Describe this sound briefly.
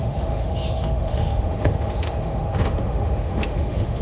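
Scattered light clicks and taps of cookware and food being handled while a pot is filled, over a faint steady hum.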